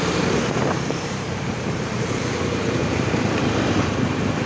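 Motorcycle engine running while riding in traffic, with wind buffeting the microphone and the noise of surrounding vehicles.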